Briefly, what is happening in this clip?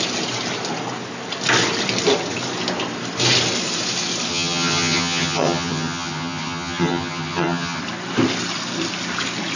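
Tap water running over a giant trumpet conch shell as it is scrubbed by hand in a stainless steel sink.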